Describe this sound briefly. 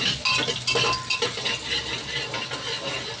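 Metal spoon stirring and scraping inside a pressure cooker, clinking against its sides several times, while sliced onions fry in hot oil with a light sizzle. The onions are being browned.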